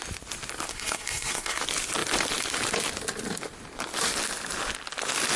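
Plastic bag of raised bed soil mix crinkling and rustling as it is handled and lifted, with irregular crackles throughout that grow denser near the end.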